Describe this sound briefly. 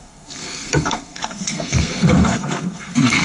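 Irregular clicks, knocks and scrapes of pliers working a metal clamp onto a corrugated plastic dishwasher drain hose, with the hose rubbing as it is handled.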